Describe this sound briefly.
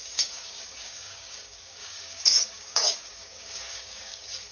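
Slotted metal spatula stirring and scraping an onion, tomato and chilli masala around an iron kadai, over a steady sizzle of frying. There are a few sharp scrapes of metal on the pan.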